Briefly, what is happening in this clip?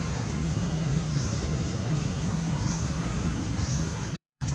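Steady low outdoor background rumble.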